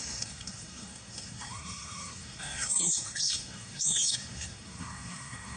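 Baby long-tailed macaque screaming: a few soft, rising-and-falling whimpers, then three loud, shrill screams a little after three and four seconds in. These are the distress cries of an infant monkey.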